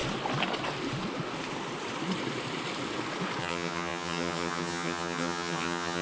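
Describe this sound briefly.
Small rocky mountain creek running: a steady rush and babble of water flowing over stones close by.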